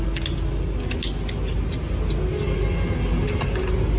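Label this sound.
spoon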